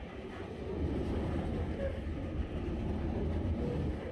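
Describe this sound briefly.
Coal hopper wagons of a freight train rolling past close by: a steady rumble of steel wheels on the rails with clickety-clack over the joints.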